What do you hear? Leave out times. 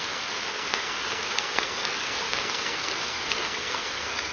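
Steady rainfall: an even hiss of rain with scattered small drop ticks.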